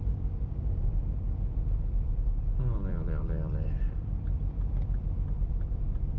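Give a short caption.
Car engine and road noise heard from inside the cabin while driving, a steady low rumble with a constant engine hum.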